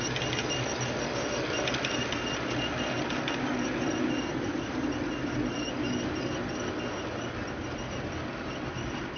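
HO-scale model train rolling past on layout track: a steady rolling rumble from the diesel locomotive and its wagons, with a light, regular ticking from the running gear through the first part.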